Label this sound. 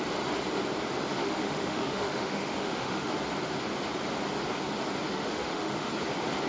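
hail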